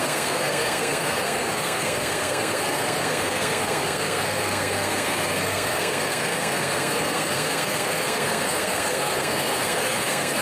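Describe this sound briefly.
Heavy rain hammering on a corrugated tin roof.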